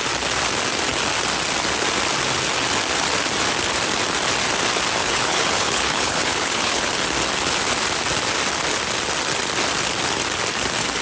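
Heavy rain falling on the fly of a Naturehike Cloud-Up 2 tent, heard from inside the tent as a dense, steady patter. It fades a little near the end.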